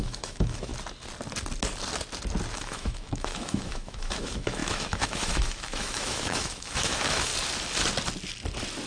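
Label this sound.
cardboard box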